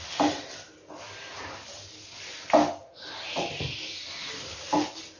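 Hands rubbing and pressing moist fine-semolina dough against a ceramic plate: a handful of soft, gritty scrapes and squishes a second or so apart.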